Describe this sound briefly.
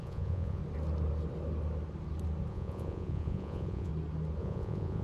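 A steady, loud, low engine-like hum runs throughout. Faint scattered clicks of eggshell are heard as an egg is peeled by hand.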